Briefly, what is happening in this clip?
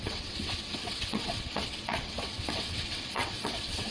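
Wooden spatula stir-frying rice in a nonstick frying pan: irregular taps and scrapes of the spatula against the pan over a steady faint sizzle.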